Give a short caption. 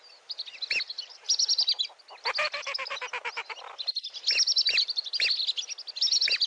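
Lesser and wandering whistling ducks calling, played as a lure call for these ducks.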